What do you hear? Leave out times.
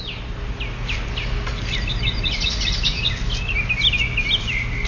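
Outdoor ambience: birds chirping many times in quick short calls over a steady low hum.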